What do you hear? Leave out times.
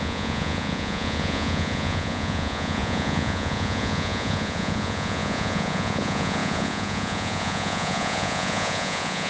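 Class 158 diesel multiple unit pulling away from the platform under power, its underfloor diesel engines running steadily.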